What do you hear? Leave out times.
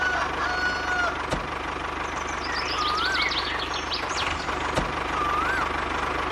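A rooster crowing early on.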